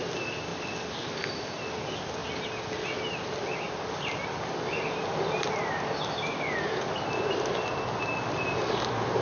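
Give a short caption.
Birds singing in short chirps, downward-sliding whistles and thin high notes, over a steady low hum, with a couple of faint sharp clicks.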